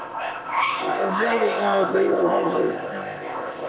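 Indistinct voices of people talking.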